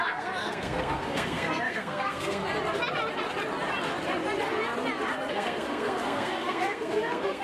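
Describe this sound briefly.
Crowd chatter: many people talking at once, steadily, with no single voice standing out.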